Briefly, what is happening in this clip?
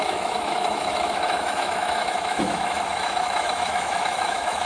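Pillar drill press motor running steadily with a constant whine while drilling a hole through a flat steel bar, with a few light knocks.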